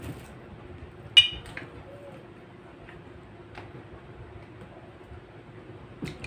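A glass water mug clinks once sharply about one and a half seconds in, followed by a few fainter clicks and, near the end, a cluster of softer knocks as the glasses are handled and drunk from. A faint steady hum runs underneath.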